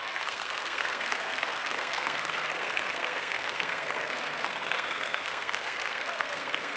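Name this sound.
applause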